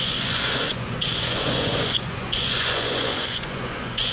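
Airbrush spraying paint onto a lure in short bursts of about a second each, with brief gaps between: four bursts, the last starting near the end.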